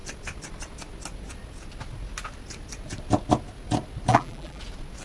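Fabric scissors cutting knit fabric: a run of faint blade snips, with a few louder snips between about three and four and a half seconds in.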